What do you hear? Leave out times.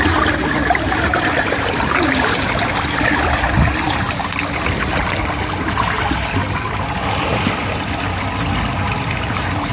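Swimming pool water trickling and lapping steadily at the edge, with small scattered splashes.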